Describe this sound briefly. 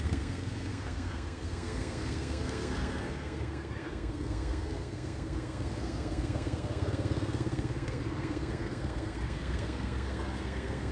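Street traffic on a wet road: motorbike and car engines passing, with a steady low rumble.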